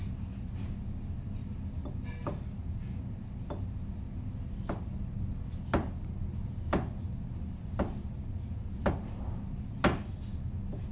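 Kitchen knife cutting down through peeled squash and knocking on the cutting board about once a second, over a steady low rumble.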